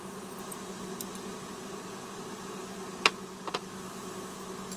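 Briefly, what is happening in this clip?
Stainless-steel chopsticks clicking against a ceramic bowl and each other a few times.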